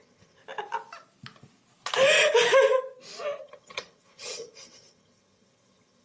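Giggling laughter in short bursts, loudest about one and a half seconds in, then fading into a few soft breaths of laughter.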